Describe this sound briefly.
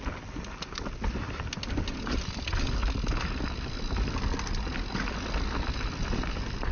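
Mountain bike riding down a rough, technical dirt trail: tyres rolling over the ground, the chain and frame rattling, with frequent sharp knocks.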